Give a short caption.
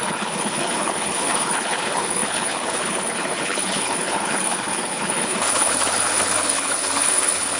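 Sikorsky S-58T helicopter in a hover during an external-load lift.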